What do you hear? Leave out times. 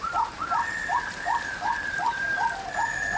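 Female white-breasted waterhen calling.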